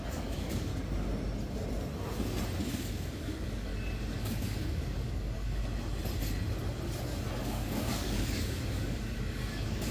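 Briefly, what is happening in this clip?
Intermodal double-stack freight train rolling past at close range: a steady heavy rumble of wheels on rail, with irregular clacks and clicks from the wheels on the track.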